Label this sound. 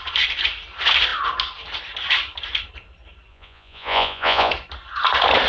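dry leaves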